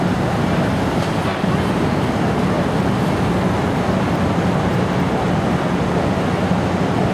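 Steady rush of water falling down the walls of the 9/11 Memorial's waterfall pools, an even unbroken roar.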